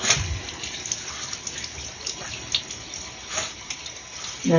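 Water spraying steadily from a handheld shower sprayer onto a wet small dog in a bathtub, with a few faint splashes and clicks.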